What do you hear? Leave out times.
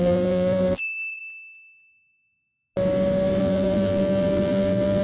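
Triumph Daytona 675's three-cylinder engine heard from the rider's helmet, with wind and road noise.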